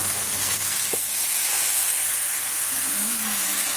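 Beer poured into a hot pot over a browning pork roast, hissing and sizzling steadily as it hits the hot fat, with a small click about a second in.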